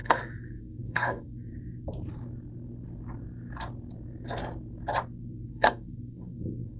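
Table knife scraping peanut butter across crisp grilled sourdough toast in short strokes, about one a second, over a steady low hum.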